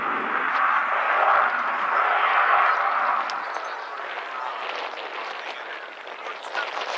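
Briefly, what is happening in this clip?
Su-27UB fighter's twin AL-31F turbofan engines passing overhead.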